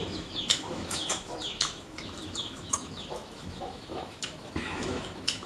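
Close-miked wet chewing and lip smacking of oily chicken curry, with sticky fingers pulling the meat apart: a quick string of clicks and short squelchy squeaks.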